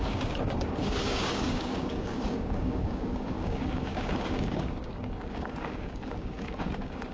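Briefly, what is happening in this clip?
Mountain bike rolling fast down a dirt road: tyres crunching on loose dirt and gravel and the bike rattling over bumps, with wind buffeting the microphone.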